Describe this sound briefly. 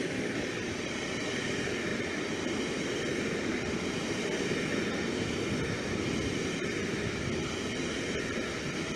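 SNCF BB 26000 'Sybic' electric locomotive passing close by.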